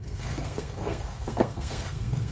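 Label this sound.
rustling weeds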